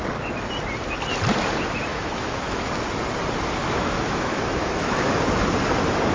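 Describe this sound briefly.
Ocean surf: small waves breaking and washing in over a shallow beach, a steady rushing that swells and ebbs.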